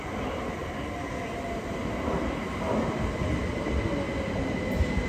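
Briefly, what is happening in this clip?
c2c Class 357 Electrostar electric multiple unit running into the platform, growing louder as it nears.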